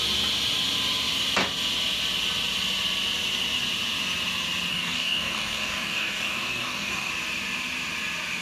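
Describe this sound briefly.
Sliding table saw running.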